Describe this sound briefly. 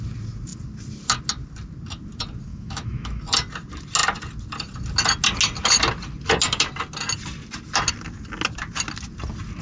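Irregular metal clicks and clinks of hand tools and a steel shock-mount bracket being worked into place.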